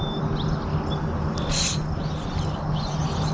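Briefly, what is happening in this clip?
Cast with a spinning rod and thin braided line.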